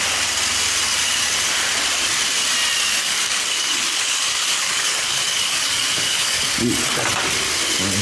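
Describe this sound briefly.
Several battery-powered toy trains running on plastic track: a steady whirring hiss with a faint high motor whine.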